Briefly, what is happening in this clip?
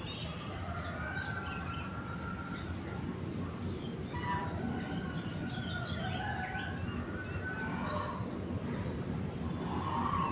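Garden ambience: assorted birds chirping and calling on and off over a steady high insect drone and a low background rumble.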